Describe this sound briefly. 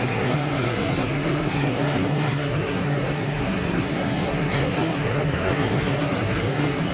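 Snack extruder and its drive motor running: a steady, loud machine drone with a thin, high, steady whine.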